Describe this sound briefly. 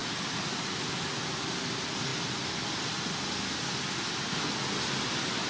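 Multi-layer automatic drying oven running, its electric blower fans giving a steady, even rush of air with a faint hum beneath it.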